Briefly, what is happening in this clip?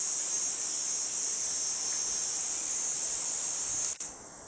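Steady high-pitched drone of a forest insect chorus.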